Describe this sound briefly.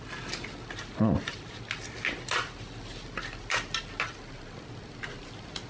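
A 2.5-inch Samsung SSD and small laptop parts being handled: scattered light clicks and taps of hard plastic and metal.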